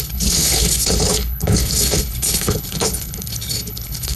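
Jewelry pieces clinking and rustling as they are handled and sorted by hand: a jumble of small, irregular clicks and crinkles.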